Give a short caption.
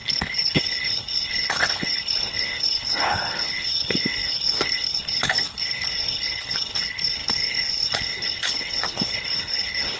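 A blade chopping bamboo sticks for kindling: sharp, single knocks at irregular intervals, about a dozen loud ones.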